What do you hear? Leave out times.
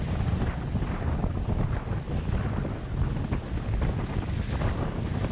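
Strong wind buffeting the microphone over waves breaking and splashing against a rocky lakeshore.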